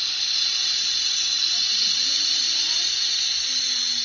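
Dental unit water line being flushed through the open handpiece tubing into a stainless steel sink: a steady hiss of spray from the line.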